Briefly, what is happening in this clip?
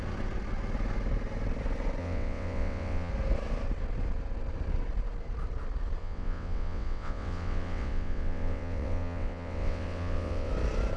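Motorcycle being ridden on the road: the engine runs with its pitch rising and falling as the throttle changes, over a heavy, continuous rumble of wind on the microphone.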